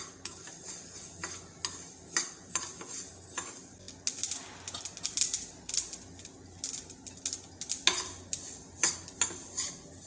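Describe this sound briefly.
A metal spoon stirring fenugreek, mustard and cumin seeds as they dry-roast in a small steel pan.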